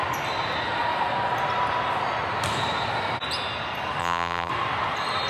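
Volleyball being struck during a rally: a few sharp hits of the ball, about half a second in, around two and a half seconds in and near the end, over the steady din of a large, echoing hall with voices.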